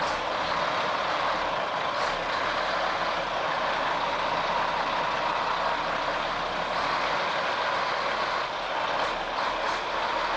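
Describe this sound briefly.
DAF 95XF 480 truck's straight-six diesel engine running at low revs while the lorry manoeuvres slowly. The sound is a steady, continuous engine note.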